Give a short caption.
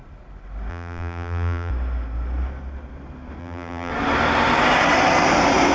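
Road traffic passing close by.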